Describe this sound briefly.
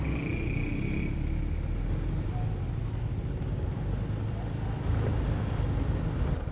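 149cc Kavan S scooter's single-cylinder engine running steadily at low speed, with tyre and street noise.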